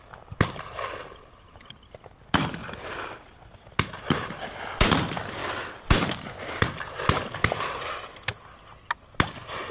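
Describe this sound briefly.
A line of shotguns firing at driven game birds.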